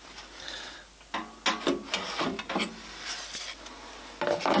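Plywood jig being lifted, turned over and set back down on the bandsaw's metal table, making a series of wooden knocks and scrapes. The loudest cluster comes about four and a half seconds in.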